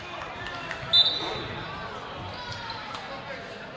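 A short, sharp basketball referee's whistle blast about a second in, the loudest sound, over a ball bouncing on the hardwood, sneaker squeaks and voices in the gym.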